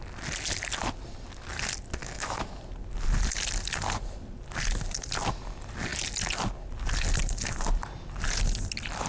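Close-miked crunching: a string of short, irregular crunches, one after another, with no steady rhythm.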